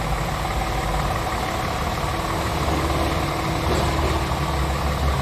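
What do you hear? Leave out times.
Scania R tractor unit's Euro 6 diesel engine idling steadily.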